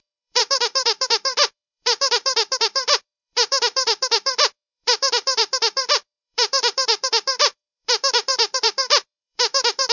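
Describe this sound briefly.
Dog squeaky toy being squeezed over and over, in quick runs of several squeaks.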